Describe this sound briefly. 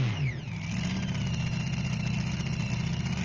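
Super Mod two-wheel-drive pulling truck making a full-throttle pull: the engine runs steady.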